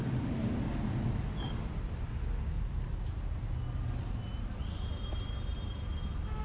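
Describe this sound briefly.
Busy city street traffic: a steady rumble of passing cars and buses.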